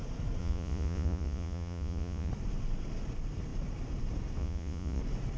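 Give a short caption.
In-cabin sound of a Scion FR-S lapping a track: its 2.0-litre flat-four engine running under load beneath a heavy, steady rumble of road and wind noise.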